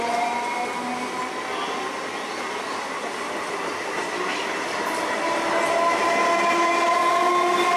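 Old green electric multiple unit (EMU) local train running past while accelerating: its electric traction motors whine in several tones that slowly climb in pitch, over the rumble and clatter of the wheels on the rails. It grows louder in the second half.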